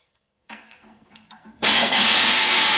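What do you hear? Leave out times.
Pneumatic air ratchet spinning a jacking bolt in the fan's shaft bushing.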